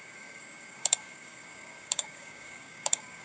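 Computer mouse clicking: three quick double clicks about a second apart.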